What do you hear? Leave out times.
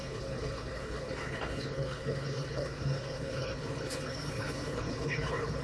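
Steady low hum of idling engines, the airliner's running jet engines and the pushback tug.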